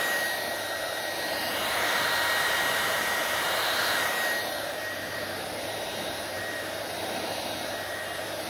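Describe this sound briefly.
Handheld hair dryer blowing steadily on wet hair, with a thin steady whine over the rush of air.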